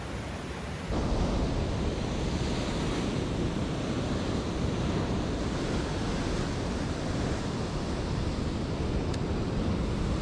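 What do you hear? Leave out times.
Ocean surf breaking and washing over rocks, with wind buffeting the microphone.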